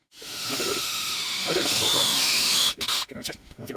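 A power drill boring a hole up through the trailer's plywood floor from underneath: the drill runs steadily for about two and a half seconds with a wavering high squeal in the second half, then stops abruptly, followed by a few knocks.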